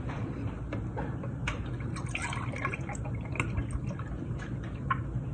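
Milk being poured from a carton into a glass measuring cup, faint, with a few light ticks.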